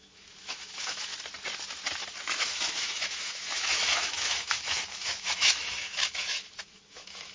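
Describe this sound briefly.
Aluminium foil crinkling and rustling as a foil-wrapped parcel is handled and pushed into a wood stove's firebox.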